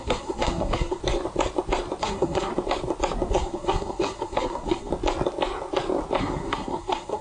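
Small screwdriver turning a screw into a plastic battery-compartment cover, making a run of faint, quick clicks.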